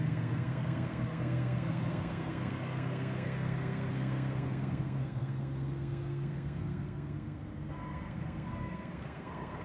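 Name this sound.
motor grader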